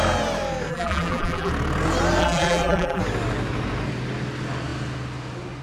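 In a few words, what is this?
tractor engine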